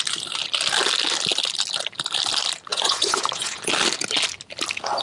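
Small clear plastic bags holding glass cabochons crinkling and rustling in the hands, with many small clicks and a louder rustle about three and a half seconds in.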